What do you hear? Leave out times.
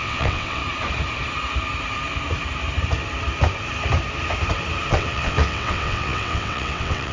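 JR East E001 'Train Suite Shiki-shima' cruise train rolling past as it pulls away from a station, its wheels clacking over the rail joints over a low rumble.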